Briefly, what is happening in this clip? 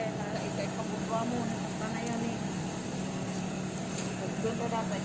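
Supermarket ambience: a steady mechanical hum with a held low tone, and faint voices of other shoppers coming and going.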